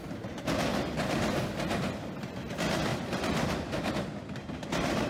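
Steel wheels of autorack freight cars banging across a railroad diamond crossing: loud clusters of sharp clacks about every two seconds, with steady rolling rumble between them.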